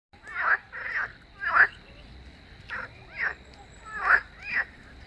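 Frogs croaking from the lake: a series of short, rasping calls repeated about every half second to a second.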